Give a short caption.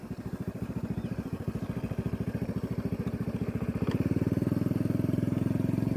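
Motorcycle engine running under way, its note steady for long stretches.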